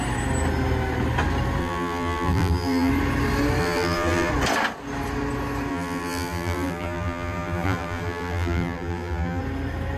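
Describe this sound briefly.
Side-loading garbage truck running with its hydraulic lifting arm whining as it grabs, lifts and tips a wheelie bin.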